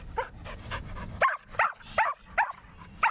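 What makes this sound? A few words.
dog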